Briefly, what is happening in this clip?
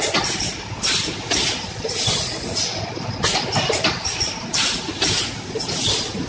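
SanTung AGM+PF rotary premade stand-up pouch packaging machine running.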